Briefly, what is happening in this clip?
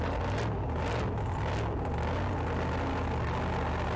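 Fuel altered drag car's nitro-burning engine idling steadily, very loud and overloading the recording.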